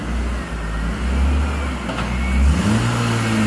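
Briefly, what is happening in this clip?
BMW E36 3 Series Touring engine running through a custom stainless-steel exhaust, idling with repeated throttle blips that rise and fall.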